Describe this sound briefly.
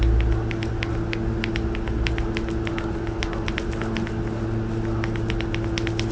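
Worn ball joint of a removed TRW anti-roll bar link from a Skoda Fabia Mk1, worked back and forth by hand, giving an irregular run of faint little clicks over a steady low hum. The joint is loose inside, and this clicking is what comes through amplified as a knock in the car.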